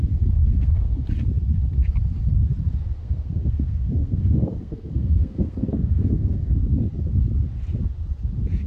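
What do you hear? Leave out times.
Wind buffeting a phone's microphone.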